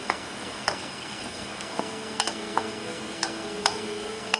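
A steel spoon clicks against the rims of a plastic bowl and a glass bowl as gram flour is scraped and tipped from one into the other. There are about eight sharp, irregular clicks over a steady hiss.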